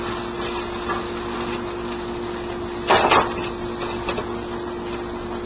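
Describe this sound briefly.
Hash browns sizzling in a frying pan on an electric stove, over a steady low hum.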